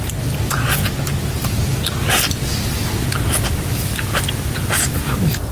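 Irregular wet mouth smacks and slurps as a man sips from his cupped hands, two of them louder, about two and four and a half seconds in, over a steady low rumble.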